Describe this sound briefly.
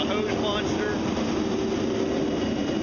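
A fire engine's Cummins ISL9 diesel runs steadily at pumping speed, about 1,400 rpm, while the pump drafts, and water rushes out of a 2-1/2-inch hose monster flow-test device. Indistinct voices come and go over it.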